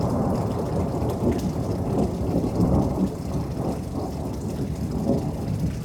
Recorded with a pair of DPA4060s and a Sound Devices MixPre-3.